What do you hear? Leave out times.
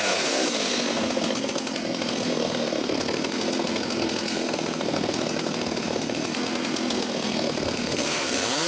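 Chainsaw fitted with a Piranha carving tool running at high revs as it carves into a log.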